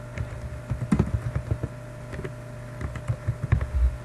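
Computer keyboard typing: a quick run of keystrokes about a second in, then a few more near the end, the sharpest just before it ends. A steady low hum runs underneath.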